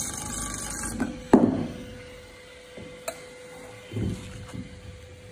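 Electric wire stripping machine running as it strips thick 600 MCM copper cable, cutting off about half a second in. A sharp clunk follows, the loudest sound, then a few light knocks.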